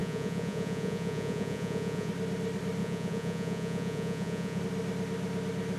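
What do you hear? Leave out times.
Turbocharged Honda Civic four-cylinder engine idling steadily with an even hum. It is still running rich even with the piggyback fuel controller's map pulled to −100%.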